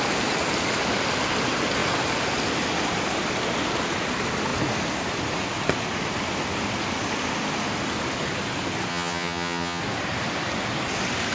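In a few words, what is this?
stream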